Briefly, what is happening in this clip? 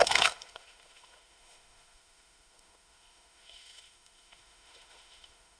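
Sea water lapping and sloshing against an action camera's waterproof housing at the surface.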